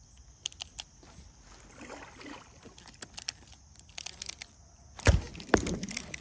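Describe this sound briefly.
Fishing tackle being handled aboard a plastic kayak: scattered light clicks and ticks.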